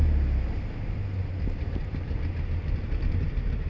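Small wooden boat's engine running steadily under way, its note dipping slightly about a second in, over a steady hiss of water and wind.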